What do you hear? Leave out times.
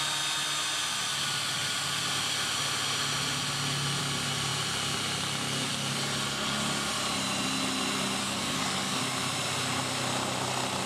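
Electric drill with a 3/8-inch bit boring through the steel lid of a metal ammo can.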